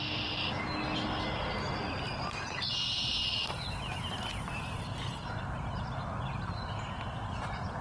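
Birds calling outdoors: two short, loud buzzy calls about half a second and two and a half seconds in, with scattered faint chirps over steady background noise.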